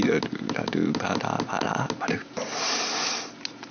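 Fingertip taps on an iPad touchscreen at about four to five a second, keeping time with a man's rhythmic singing, both stopping a little over two seconds in. A short burst of hiss follows.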